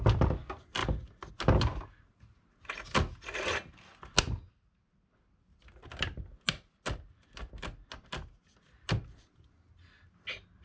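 Irregular clicks, clacks and thunks of a new gas chainsaw being handled with the engine off, as the chain is worked by hand to find a rub, which the owner puts down to the chain brake hanging up.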